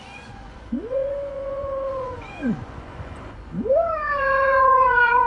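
Domestic cat meowing: two long drawn-out calls, each rising quickly, held steady, then falling away, the second louder than the first.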